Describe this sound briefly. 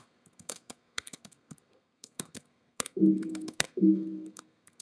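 Typing on a laptop keyboard: irregular, quick keystroke clicks.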